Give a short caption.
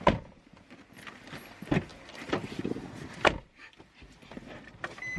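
Getting into a car: a car door opened and shut with several sharp knocks and clicks.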